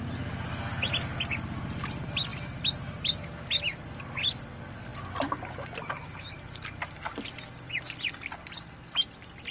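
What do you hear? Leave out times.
A brood of ducklings peeping.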